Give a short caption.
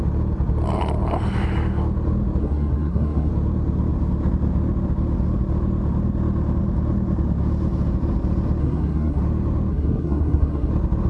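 Motorcycle engine running steadily at low revs while riding slowly, its pitch holding fairly even.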